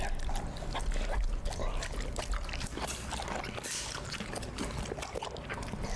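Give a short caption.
A large dog chewing raw meat and liver right at the microphone: wet, smacking bites and chews in a quick, irregular run of clicks and squishes.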